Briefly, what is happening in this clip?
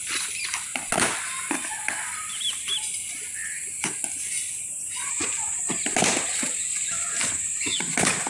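Cricket bat hitting throw-down balls.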